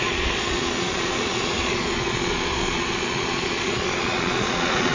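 Hot air rework station blowing a faint, steady hiss while it heats up to about 660 °F, with a faint steady hum underneath.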